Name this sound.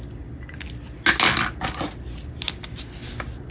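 marker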